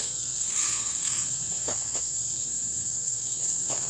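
Insects chirring in a steady high-pitched drone, with a few faint clicks from someone handling a BB gun.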